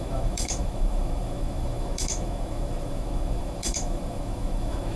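Computer mouse button clicked three times, about a second and a half apart; each click is a quick double tick of press and release, over a faint steady low hum.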